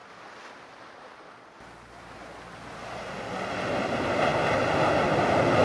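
A rushing noise like wind and surf starts faint and swells to loud over several seconds, with a thin high tone coming in near the end.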